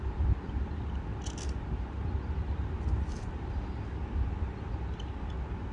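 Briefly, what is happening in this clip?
A steady low background rumble.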